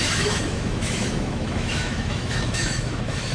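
A train passing close by: a steady low rumble of wheels on rails, with several irregular high, hissing screeches from the wheels.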